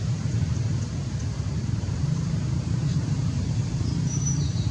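Steady low rumble of road traffic, with engine noise running continuously and without a break.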